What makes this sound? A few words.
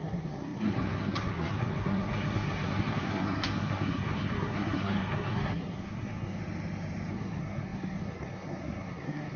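truck engine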